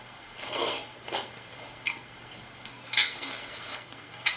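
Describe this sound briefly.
Close-up eating of hot ramen noodle soup.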